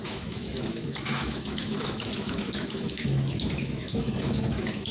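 Tap water running into a stainless steel sink while hands are rubbed under the stream to rinse off soap, with irregular splashing.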